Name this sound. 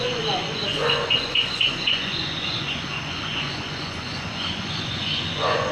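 cricket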